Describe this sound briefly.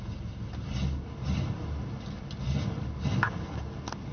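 Oldsmobile Rocket 350 V8 with dual exhaust, running with new cylinder heads.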